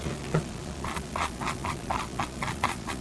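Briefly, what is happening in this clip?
A paintbrush scratching acrylic paint onto a canvas in faint runs of short, quick strokes, with brief pauses between the runs.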